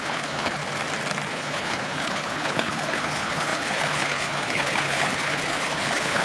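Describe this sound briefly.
Steady rain falling on leaves and water, a dense, even hiss of many small drops.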